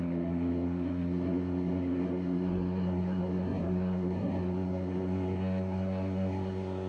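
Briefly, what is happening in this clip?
Vespa scooter's engine running under steady throttle while riding.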